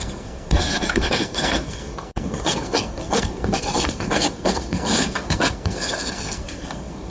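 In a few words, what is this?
ballpoint pen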